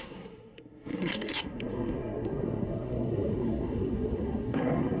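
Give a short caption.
Shotgun fired from a kayak.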